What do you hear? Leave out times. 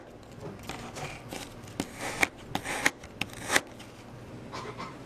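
Kitchen knife chopping mango on a plastic cutting board.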